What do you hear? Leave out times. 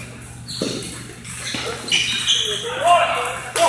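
Table tennis rallies: the ball clicking off paddles and the table in quick exchanges, with many separate knocks throughout, over indistinct voices in a large hall.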